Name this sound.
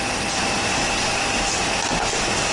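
marker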